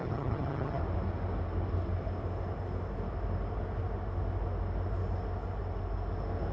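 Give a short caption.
Passenger train coach running along the track, heard from its open doorway: a steady rumble of wheels on rails with a faint high whine.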